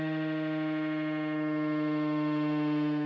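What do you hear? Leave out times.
Federal Signal Thunderbeam RSH-10A rotating outdoor warning siren sounding one continuous tone whose pitch slowly sinks, its loudness swelling slightly as the reflector turns.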